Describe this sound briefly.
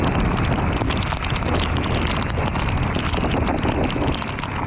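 Wind buffeting the microphone of a camera on a moving scooter in heavy rain: a loud, continuous rush with a low rumble, with the rain and the wet road mixed in.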